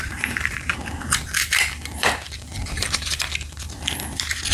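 Packaging and small accessories being handled: quiet crinkling and rustling with scattered sharp clicks, a couple of louder crackles about one and a half seconds in.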